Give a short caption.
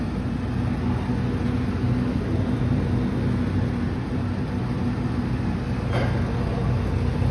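Probat Probatino 1 kg coffee roaster running hot with its gas burner lit.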